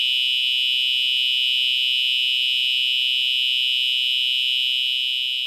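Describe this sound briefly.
Fire alarm sounder putting out a loud, steady, unbroken high-pitched alarm tone. It has been set off by a magnet test of a duct smoke detector.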